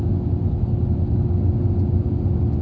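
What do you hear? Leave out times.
Steady low rumble of a long-distance bus's engine and tyres, heard from inside the cabin, with a constant hum running through it.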